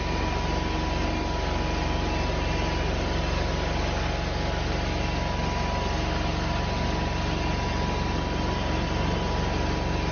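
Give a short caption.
Rotovac 360i rotary carpet-cleaning wand at work on carpet.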